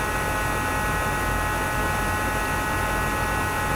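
Steady electrical hum and hiss, with several faint high steady tones, unchanging throughout.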